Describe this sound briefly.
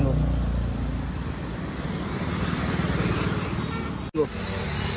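Road traffic noise from cars passing on a city street, a dense steady rumble.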